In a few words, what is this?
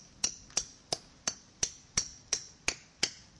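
hammer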